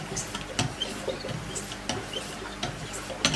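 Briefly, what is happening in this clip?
Wicked Edge guided knife sharpener: hand-held paddles with a 1500-grit diamond stone, and later 6-micron lapping film, stroked along a clamped steel knife edge.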